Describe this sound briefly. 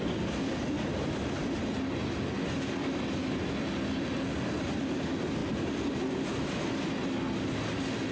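Freight train of covered hopper cars rolling past close by: a loud, steady rolling noise of steel wheels on the rails, with a constant hum underneath.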